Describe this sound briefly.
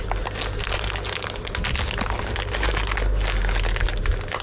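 Plastic packaging crinkling as small plastic push-fit plumbing fittings are handled and unpacked, with many short clicks and taps as the parts are picked up and set down on a glass tabletop.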